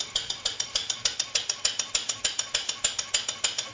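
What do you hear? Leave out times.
PM Research 6CI horizontal steam engine running steadily on compressed air.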